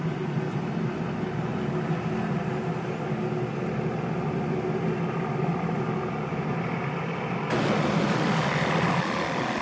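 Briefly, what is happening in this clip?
McDonnell Douglas MD 500E (369E) helicopter's turboshaft engine and rotor running loud and steady, the helicopter hovering low.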